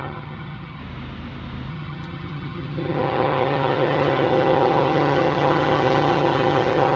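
Norfolk Southern GE ES44AC freight locomotive sounding its multi-chime air horn for a grade crossing: a blast about a second long at the start, then a louder long blast from about two and a half seconds in. A steady low diesel rumble runs underneath as the train approaches.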